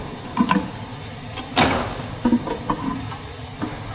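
A few sharp clicks as the push buttons on a forward/reverse start-stop motor control station are pressed. The loudest click comes about two seconds in.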